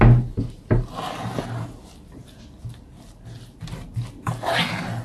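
A spoon scraping and turning a stiff, sticky oat and peanut-butter mixture in a saucepan. The loudest sound is a knock just after the start, with a smaller one about a second in; the scraping comes in stretches and is strongest near the end.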